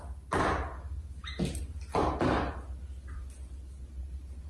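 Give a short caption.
Sharp knocks and clatters of shoes being pulled out of a closet and dropped onto the floor by a rummaging pet monkey, with a high-heeled shoe among them.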